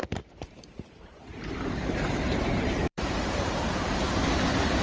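Shallow stream water rushing steadily over a concrete ford, coming in about a second in after a few faint clicks. It cuts out briefly twice.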